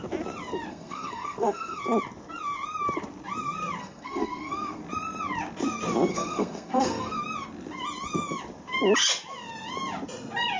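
Week-old beagle puppies whimpering and squeaking, a steady run of short high calls that rise and fall, about two a second. A short loud knock about nine seconds in.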